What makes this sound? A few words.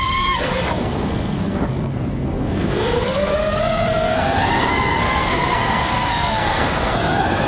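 drone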